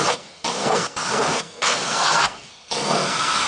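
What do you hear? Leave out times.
Compressed-air hiss of an APP pneumatic cartridge spray gun spraying rubbery sealant onto a car's sill.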